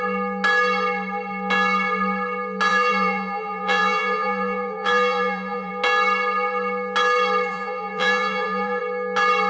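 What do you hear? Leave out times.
Old church bell swinging in its belfry, its clapper striking in a steady rhythm, each stroke ringing on over a lasting low hum, rung as the prayer bell.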